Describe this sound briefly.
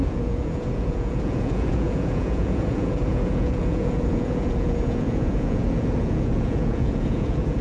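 Double-decker bus's diesel engine running with a steady low drone while standing.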